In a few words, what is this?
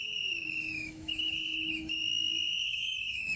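whistle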